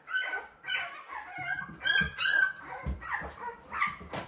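One-week-old puppies crying: a run of short, high-pitched squeals and whines, several a second.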